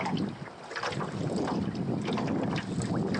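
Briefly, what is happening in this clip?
Small waves lapping and slapping irregularly against the hull of a small open boat, over a steady rush of wind on the microphone.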